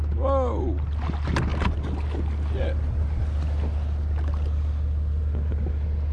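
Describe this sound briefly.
Water slapping and splashing against a Sea-Doo personal watercraft as it rides a large ship's wake, over a steady low drone.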